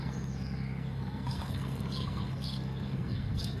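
Small birds chirping: short, high chirps, some sliding down in pitch, repeating irregularly over a steady low hum.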